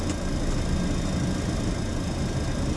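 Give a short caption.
Boeing 737-800 flight-deck noise while taxiing: a steady low rumble from the engines at idle and the aircraft rolling along the taxiway, with a few faint clicks.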